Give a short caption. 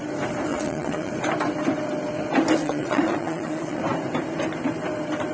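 Diesel engine of a JCB 3DX backhoe loader running at a steady speed.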